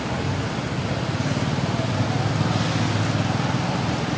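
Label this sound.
motor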